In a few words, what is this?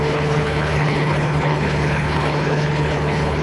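tractor backhoe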